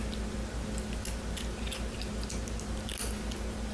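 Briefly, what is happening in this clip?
Scattered small clicks and ticks over a steady low hum.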